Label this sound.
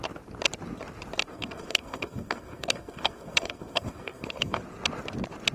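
footsteps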